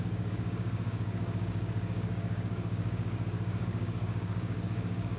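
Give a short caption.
Ursus C-330 tractor's two-cylinder diesel engine running steadily while pulling a plough and harrow, heard from inside the cab, with no change in revs.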